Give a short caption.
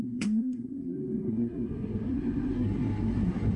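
Old classroom window fan running on low speed: a steady electric motor hum with air rushing through the blades, and a few light clicks.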